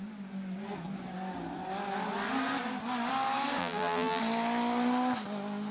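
Lancia Delta S4 Group B rally car accelerating hard past on tarmac, its engine note climbing in pitch, with gear changes about three and a half and five seconds in. It is loudest just before the second shift.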